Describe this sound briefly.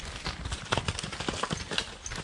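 Horses' hooves stepping and shuffling on the ground.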